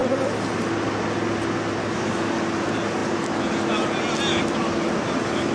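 A steady engine or machinery drone with a constant low hum and one held tone, unchanging throughout, with faint voices in the background near the start and again about three and a half seconds in.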